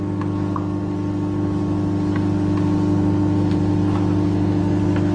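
A steady electrical hum, with a few faint, irregular ticks of a metal spoon against a plastic bowl as batter is stirred.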